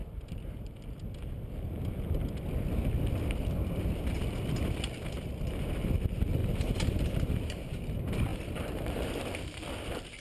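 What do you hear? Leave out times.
Santa Cruz Nomad mountain bike riding downhill on a dirt trail: wind rushing over the microphone mixed with the tyres rolling and the bike rattling over the ground.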